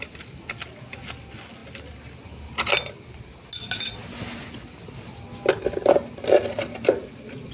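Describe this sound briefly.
Dishes being washed by hand: a spoon clinks and scrapes against a pan of soapy water in quick clusters.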